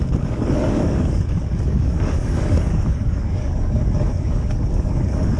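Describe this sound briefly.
Wind rushing over the microphone while riding a snowboard fast down a groomed piste, with the board sliding and scraping on the hard-packed snow.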